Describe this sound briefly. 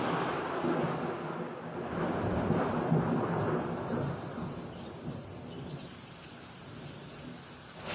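Heavy rain pouring steadily with thunder.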